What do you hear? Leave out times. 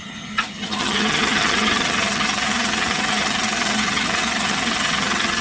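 Simplex 35mm film projector starting up: a few sharp clicks.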